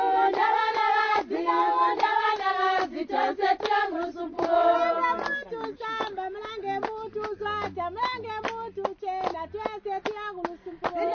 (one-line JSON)
{"title": "Manjolo, Binga, Zimbabwe - Manjolo Women's Forum....", "date": "2016-06-17 14:30:00", "description": "... every meeting begins and ends with singing and a prayer... one of the women's signature songs: the members of Zubo’s Manjolo women’s forum are encouraging each other and other women to work and stand on their own feet.\nZubo Trust is a women’s organization bringing women together for self-empowerment.", "latitude": "-17.77", "longitude": "27.41", "altitude": "638", "timezone": "GMT+1"}